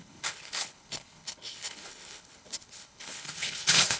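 Plastic cling wrap crinkling and rustling as it is handled over a stainless steel bowl, with a couple of short crackles early on and a longer, louder rasp of wrap being pulled off the roll near the end.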